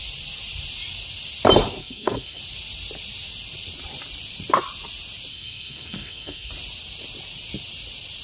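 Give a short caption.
A handful of sharp, irregular knocks of rock on rock.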